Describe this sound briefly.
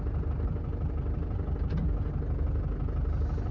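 Lovol 504 tractor's diesel engine working under load, its pitch and level rising and falling, while its rear blade digs stones out of the ground.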